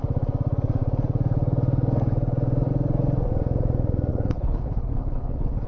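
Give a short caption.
Motorcycle engine running while riding, with a steady, even exhaust beat.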